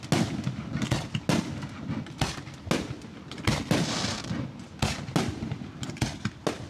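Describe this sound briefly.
Professional-grade 1.3G aerial fireworks display.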